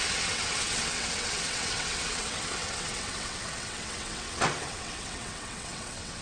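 Red wine sizzling as it is poured into a hot stockpot of browned vegetables and pig's trotters to deglaze and reduce; the sizzle fades slowly. One sharp knock about two-thirds of the way through.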